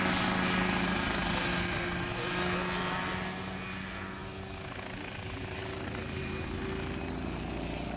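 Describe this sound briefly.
Nolan coaxial pendulum helicopter in low flight, its engine and stacked rotors making a steady hum.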